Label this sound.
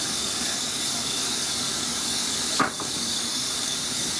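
band saw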